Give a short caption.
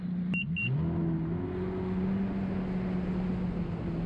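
Jet ski engine running under way with water and wind rushing past.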